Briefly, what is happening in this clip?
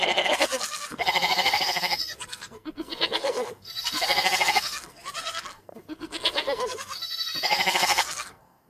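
Domestic goats bleating many times over.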